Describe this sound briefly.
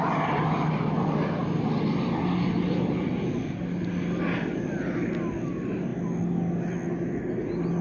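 A Republic of Singapore Air Force Pilatus PC-21 turboprop trainer flying past overhead.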